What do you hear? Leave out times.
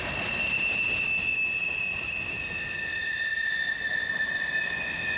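Freight cars of a manifest train rolling by, a steady rumble and clatter of steel wheels on rail.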